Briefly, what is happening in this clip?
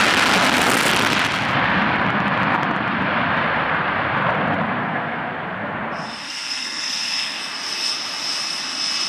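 Panavia Tornado jet engines: first the loud, full noise of the takeoff run with afterburners lit.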